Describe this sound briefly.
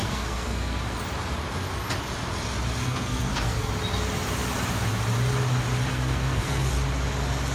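Heavy diesel engines running steadily: a CAT excavator working and a dump truck pulling a bottom-dump trailer.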